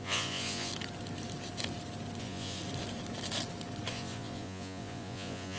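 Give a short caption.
Mating Japanese rhinoceros beetles making faint, scratchy crinkles and clicks in irregular clusters over a steady low hum.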